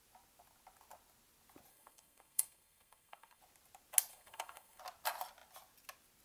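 Plastic clicks, taps and scrapes as a four-AA battery holder is worked out of a radio transmitter's battery bay. Scattered at first, with a sharp click about two and a half seconds in, then a busier run of clicks and rattles a little after halfway.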